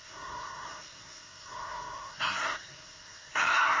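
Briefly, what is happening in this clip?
Little egret calling.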